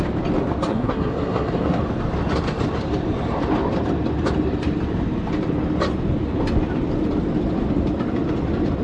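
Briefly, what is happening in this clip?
7½-inch gauge ride-on miniature train rolling steadily along the track: a continuous rumble of the cars, with wheels clicking over the rail joints.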